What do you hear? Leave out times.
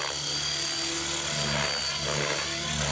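Outrage Fusion 50 electric RC helicopter flying 3D aerobatics: rotor blades beating and electric motor whining, with repeated surges as the blade pitch changes.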